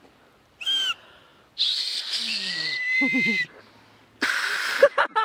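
Hand whistling: air blown through cupped hands in three breathy blows, a short one, then a longer one carrying a steady thin whistle note, then a last one that is mostly air. Bursts of laughter come between the blows.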